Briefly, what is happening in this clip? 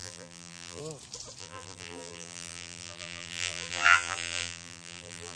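Backyard chickens clucking.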